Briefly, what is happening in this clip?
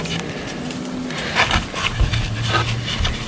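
A wooden 2x4 being pressed and shifted on a skateboard deck's grip tape over foil-taped wiring, test-fitting the routed wire channel: irregular scraping, scratching and light knocks.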